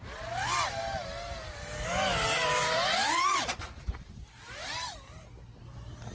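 A 5-inch FPV freestyle quadcopter's motors whining, the pitch rising and falling with the throttle. It climbs to a loud high whine about three seconds in, then drops away suddenly, with a short throttle blip a second later.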